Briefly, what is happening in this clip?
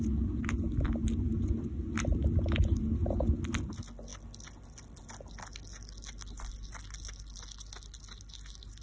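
Hedgehog chewing a boiled quail egg close to the microphone: many quick wet clicks of its mouth and jaws.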